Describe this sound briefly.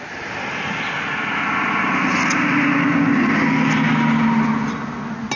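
A motor vehicle passes.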